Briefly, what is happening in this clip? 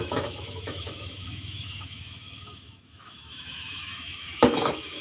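Gas stove burner hissing steadily under a pan of heating cooking oil.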